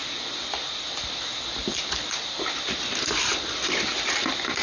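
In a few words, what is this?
packaging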